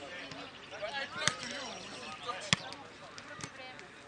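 A football being kicked, a sharp thud about once a second, with the loudest kick roughly two-thirds of the way through, among players' voices calling across the pitch.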